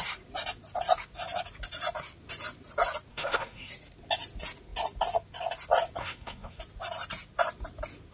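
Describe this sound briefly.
Close-up handwriting on lined spiral-bound notebook paper: a quick, irregular run of short scratching strokes.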